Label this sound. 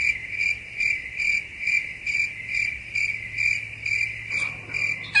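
cricket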